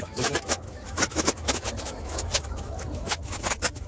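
Irregular sharp clicks and scrapes from a steel trowel working thinset onto a waterproofing membrane corner, over a low steady hum.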